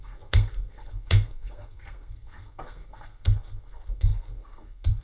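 Hands working on a fingerboard: small sharp clicks and scratches at irregular intervals, about five louder ones, with low bumps beneath. The griptape over the truck bolt holes is being pierced with a SIM-eject pin and the truck fitted.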